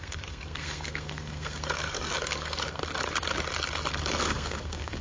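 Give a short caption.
Light rain, scattered drops faintly ticking on a tarp overhead at an irregular pace.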